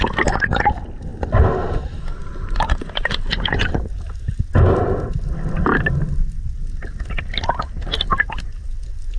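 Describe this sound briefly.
Underwater gurgling and irregular knocks with a low rumble, as heard through an underwater camera housing.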